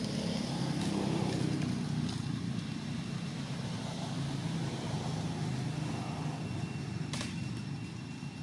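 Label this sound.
engine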